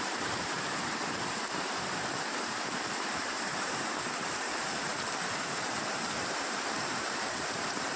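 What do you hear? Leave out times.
Steady rushing hiss of heavy rain and flowing floodwater.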